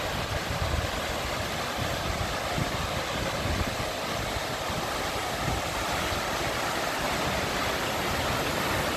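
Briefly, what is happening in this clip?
A tall waterfall plunging onto rock: a steady rush of falling water that grows slightly louder as it is approached.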